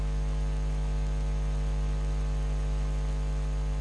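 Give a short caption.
Steady electrical mains hum, a low unchanging hum with a stack of overtones and a little static hiss.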